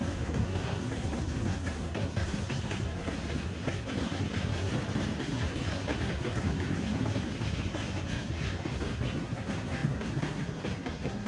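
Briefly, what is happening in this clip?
Freight train wagons rolling past, their wheels clattering steadily over the rails.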